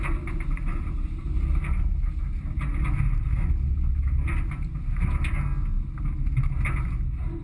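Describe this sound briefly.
Wind and rushing water aboard a Dazcat 1150 catamaran sailing fast: a steady hiss of water along the hulls.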